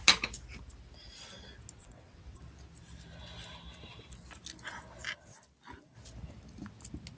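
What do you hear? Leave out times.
Scattered small clicks and rustles of fingers handling a strung beaded bracelet and its metal button closure.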